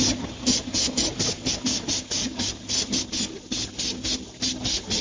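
Aerosol spray-paint can giving a rapid series of short, sharp hisses, about four a second, over a steady low hum.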